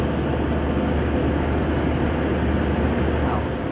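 Steady background noise: an even hiss with a low hum beneath it, and no distinct event.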